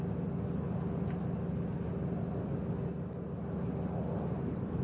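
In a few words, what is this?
boat engine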